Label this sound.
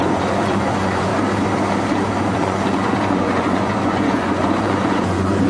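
rice mill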